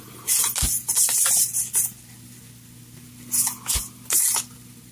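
Cardboard baseball cards being slid off a stack and flipped through by hand: two spells of papery rustling and swishing, each with a sharp tap, over a faint steady hum.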